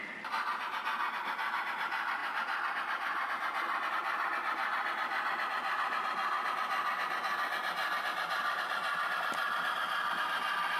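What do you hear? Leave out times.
HO-scale model goods train with a model steam locomotive running past on its track.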